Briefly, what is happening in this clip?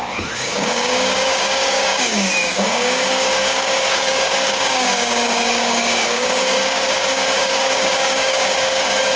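Electric paper shredder running and cutting paper.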